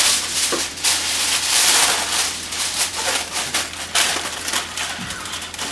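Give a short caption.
Aluminium foil crinkling and rustling loudly as a sheet is spread over a roasting tin and pressed and crimped down around its edges.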